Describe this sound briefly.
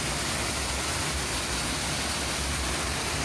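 Flowing stream water rushing steadily, with a strong low rumble beneath it.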